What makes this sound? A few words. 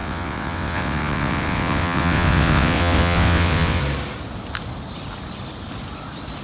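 vehicle engine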